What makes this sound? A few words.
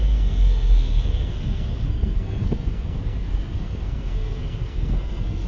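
vehicle traffic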